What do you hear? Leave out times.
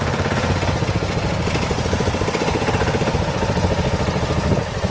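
Small engines of two-wheel walking tractors running steadily as they pull ploughs through the soil.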